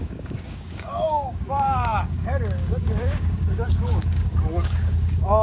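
Can-Am Renegade 1000 XMR ATV's V-twin engine running with a steady low rumble that gets louder about half a second in, with voices calling out over it several times. A coolant line has blown off the machine, which is steaming.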